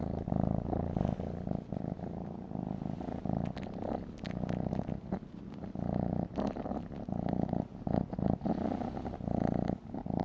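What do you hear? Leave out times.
A kitten purring loudly right against the microphone, with many small clicks and rustles over the purr.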